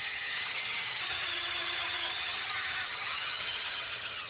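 Cordless drill boring a bolt hole down through a wooden 1x4 seat slat into the 2x3 brace beneath, the motor whine wavering in pitch as the bit cuts, with a brief let-up about three seconds in.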